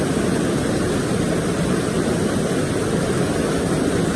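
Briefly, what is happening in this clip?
Steady, even rush of a small river waterfall: water pouring over a low concrete weir and cascading down rocks into a pool.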